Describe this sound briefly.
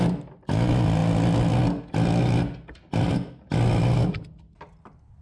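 Pneumatic air chisel hammering undercoating off the sheet metal of a car's inner fender.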